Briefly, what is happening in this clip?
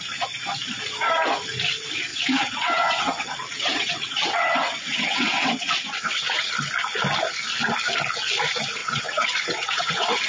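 Water running from a hose into a plastic basin of laundry, splashing as clothes are rinsed and wrung by hand.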